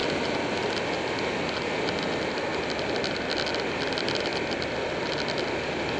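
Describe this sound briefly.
Wind rushing over the microphone of a motorcycle at road speed.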